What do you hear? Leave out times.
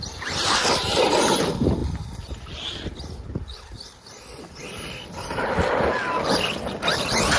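Electric Traxxas RC monster truck driving.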